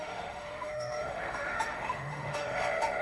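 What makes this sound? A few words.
sheep flock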